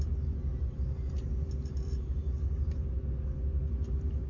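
Steady low rumble of a vehicle engine idling, heard from inside the cab, with a faint steady hum above it and a few light ticks.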